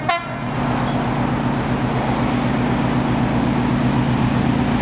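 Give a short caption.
A Class 56 diesel locomotive approaches hauling a train of box wagons, its engine running steadily.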